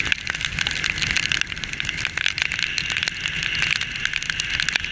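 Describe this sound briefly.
Heavy rain pelting the rider-mounted camera on a moving motorcycle, a dense, steady patter of drop hits.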